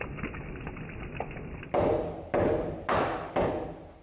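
Rain falling on muddy ground and gravel, a steady hiss, for the first two seconds. Then four hammer blows about half a second apart, nailing wooden blocking between floor joists, each blow ringing out briefly.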